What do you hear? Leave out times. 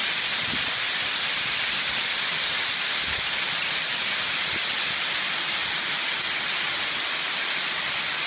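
Heavy hailstorm: a dense, steady hiss of hailstones pelting down and striking the ground.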